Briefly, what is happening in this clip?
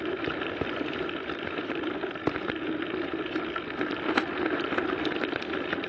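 Mountain bike rolling along a snowy dirt trail, heard from a bike- or rider-mounted camera.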